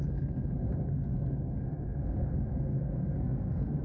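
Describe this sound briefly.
Steady low rumble of wind buffeting and tyre-on-road noise, picked up by a bicycle-mounted action camera while riding, with a few faint clicks.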